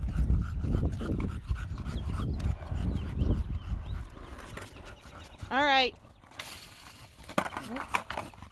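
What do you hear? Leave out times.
Skateboard wheels rolling on asphalt under a bulldog, with the dog panting.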